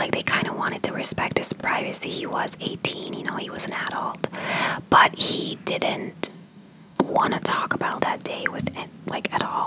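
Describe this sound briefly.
A woman whispering close to the microphone, talking almost continuously with a couple of short pauses.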